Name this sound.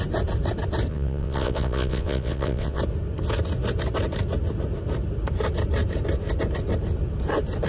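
scratch-off ticket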